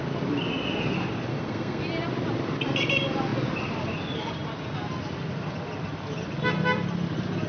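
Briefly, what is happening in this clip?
Busy street traffic with voices in the background and short vehicle-horn toots.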